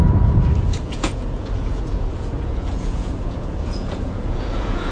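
Low, loud rumble of the Shanghai Maglev running at about 300 km/h, heard from inside the cabin. About a second in it drops to quieter cabin noise with a few sharp clicks.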